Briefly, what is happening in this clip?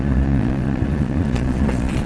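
Steady low engine and road rumble of a vehicle, heard from inside its cabin, with a few faint clicks.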